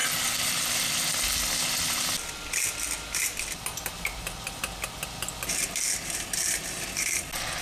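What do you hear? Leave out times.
Scattered kitchen clicks and knocks.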